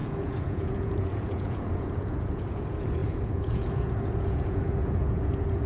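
Distant airliner jet engines at takeoff power: a steady low rumble with a faint, even hum above it.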